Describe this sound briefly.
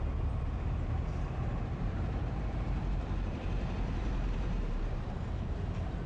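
Street traffic noise from passing rickshaws, motorbikes and a bus: a steady, rumbling wash of engines and tyres.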